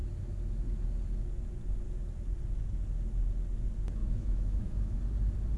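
Car driving along a road, a steady low rumble of engine and tyres heard from inside the car.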